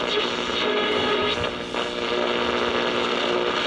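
Rogers Majestic RM502 All-American Five tube radio giving hum and static through its speaker, tuned between AM stations.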